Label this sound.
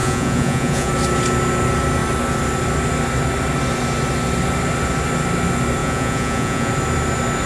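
machinery hum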